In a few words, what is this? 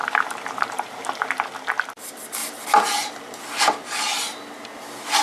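kitchen knife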